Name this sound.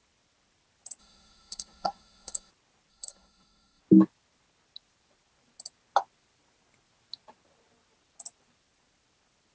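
computer keyboard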